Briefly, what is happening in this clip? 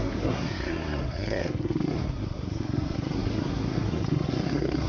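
Enduro motorcycle engine heard close from on board the bike.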